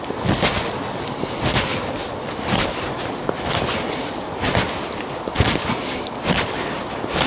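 Solognac Sika 100 stainless knife shaving green maple in cross-chest lever cuts, each stroke a short, sharp cut into the wood, about one a second.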